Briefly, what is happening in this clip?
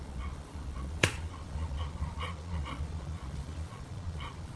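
Chocolate Labrador retriever panting with its mouth open.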